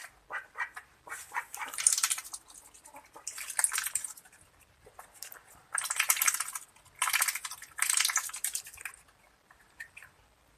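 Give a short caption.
Ducks dabbling in a steel bowl of watery feed: short bursts of rapid, wet, crackly bill-chattering and slurping, about ten of them, with quiet gaps between.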